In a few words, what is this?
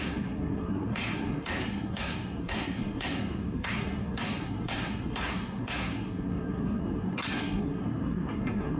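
hammer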